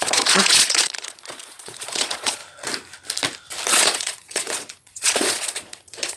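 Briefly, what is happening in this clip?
Clear plastic packaging crinkling in irregular bursts as hands work it open.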